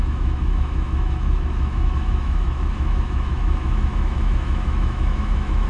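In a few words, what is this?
helicopter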